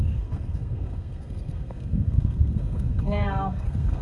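A horse's hooves stepping on soft dirt as it is led at a walk, dull uneven thuds that grow louder about halfway through.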